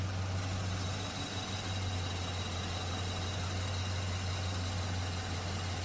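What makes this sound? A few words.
engine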